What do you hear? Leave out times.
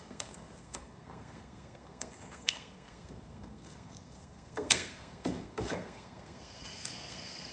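Masking tape being pulled off the roll and pressed onto a car's front bumper grille. Faint scattered taps and rustles.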